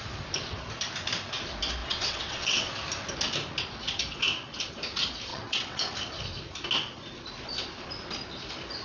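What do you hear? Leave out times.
Small metallic clicks and taps of a cylindrical doorknob lockset being fitted together by hand, the inside knob turned and worked onto the spindle and screw posts.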